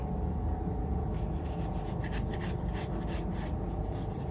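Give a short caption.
Pencil scratching on drawing paper as a portrait is sketched, in quick runs of short strokes with a couple of brief pauses.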